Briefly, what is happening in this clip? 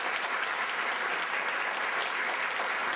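Audience applause: many people clapping in a dense, steady patter.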